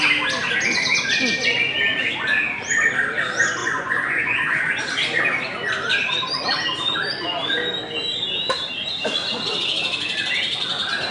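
Caged white-rumped shamas singing in competition, several birds at once: a dense, unbroken tangle of varied whistles, trills and rapid chattering phrases.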